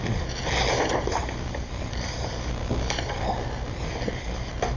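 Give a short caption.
Sheets of paper being handled and shifted, soft irregular rustling with a few small clicks, over a steady low hum.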